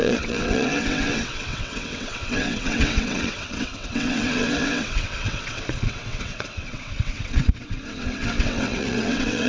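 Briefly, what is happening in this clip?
KTM EXC enduro motorcycle engine revving up and down again and again as it is ridden hard round the course, with short drops in between and frequent knocks and bumps.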